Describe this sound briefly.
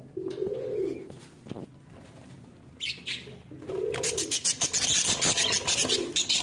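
Budgerigar chicks chirping in long spells of rapid, scratchy calls. Short low coos repeat in the background.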